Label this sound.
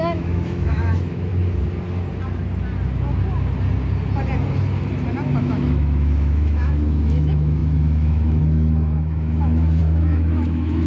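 engine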